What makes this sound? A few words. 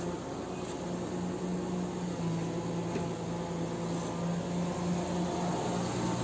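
engine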